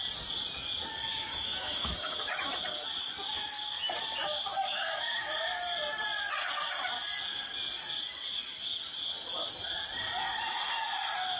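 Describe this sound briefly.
Roosters crowing a few times over a steady, pulsing drone of insects, with a few short chirps and clicks.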